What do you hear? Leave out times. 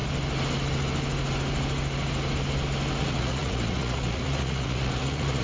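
Helicopter in cruising flight heard from inside the cabin: a loud, steady low drone of engine and rotor that does not change.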